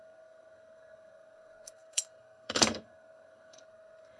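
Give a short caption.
Small clicks and taps of hands handling beads, twine and tape on a tabletop.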